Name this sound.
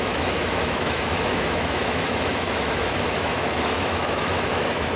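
snap fasteners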